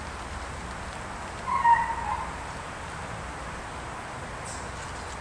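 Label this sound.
animal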